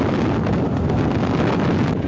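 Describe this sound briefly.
Wind buffeting the microphone.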